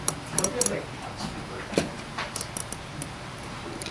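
Nylon zip tie being pulled tight through its locking head: quick runs of small ratcheting clicks, with one sharper click about two seconds in.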